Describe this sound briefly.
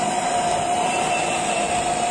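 A hand-held gas brazing torch: a few sharp clicks.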